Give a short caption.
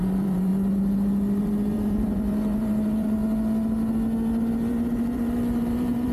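Honda CBR650R inline-four engine pulling away.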